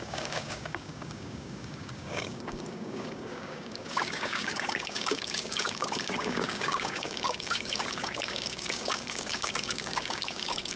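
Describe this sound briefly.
Water glugging and splashing as it is drunk from a leather canteen, with many small gurgles and clicks.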